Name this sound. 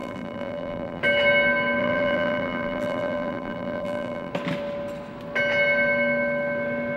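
altar bell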